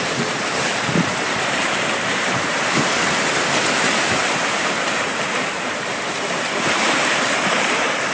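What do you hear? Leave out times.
Small sea waves washing and splashing against shoreline rocks, a steady surf hiss, with some wind on the microphone.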